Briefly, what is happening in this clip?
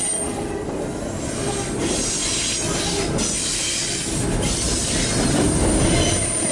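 Union Pacific intermodal train's double-stack container cars rolling past: a steady rumble and clatter of steel wheels on the rails, with high-pitched wheel squeals a few times.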